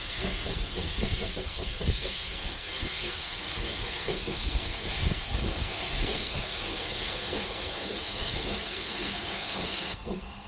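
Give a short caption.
Narrow-gauge steam locomotive Prince, a George England engine, drawing slowly into the platform with a loud, steady hiss of steam escaping low at its front.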